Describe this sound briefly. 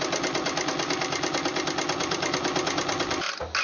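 Industrial single-needle lockstitch sewing machine stitching a fabric ruffle.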